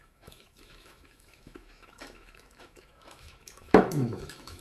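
Eating sounds: chewing, with light clicks of chopsticks against ceramic bowls. About three and a half seconds in comes a short, loud vocal sound from one of the diners, falling in pitch.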